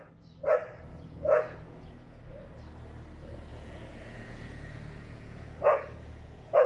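Street dog barking in short, sharp single barks: three in the first two seconds, then two more near the end.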